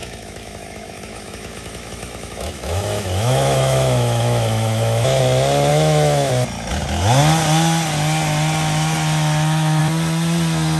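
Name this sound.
chainsaw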